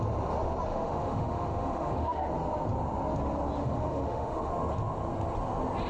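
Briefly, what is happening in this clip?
Olympia ice resurfacer running steadily as it drives past close by, a continuous muffled, dull machine sound.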